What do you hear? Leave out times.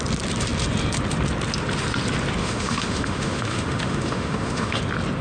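Scattered sharp clicks and crackles on frozen lake ice as Pembroke Welsh corgis walk and nose about on it, over a low steady rumble.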